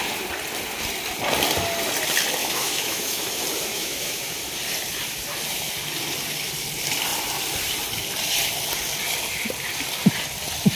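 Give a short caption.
Water from a hose spraying onto a water buffalo and splashing on the wet concrete floor, a steady hiss.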